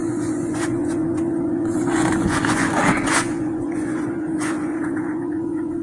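A steady low hum, with rustling and handling noise and a few clicks loudest about one and a half to three seconds in, as the phone is moved around the car's interior.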